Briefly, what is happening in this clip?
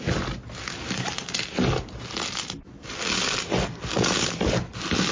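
Hands squeezing and kneading slime, giving dense runs of small sticky crackles and pops.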